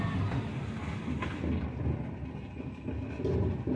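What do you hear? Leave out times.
Bin lorry working on a recycling round.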